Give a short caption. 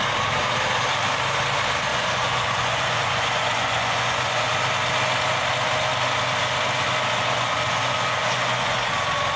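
Detroit Diesel Series 60 12.7-litre inline-six turbo diesel of a Freightliner Columbia semi truck idling steadily, with a steady whine above the engine note.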